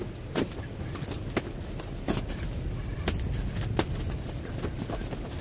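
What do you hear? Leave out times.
Packing tape being peeled off a cardboard shipping box and the box flaps handled: irregular sharp crackles and clicks.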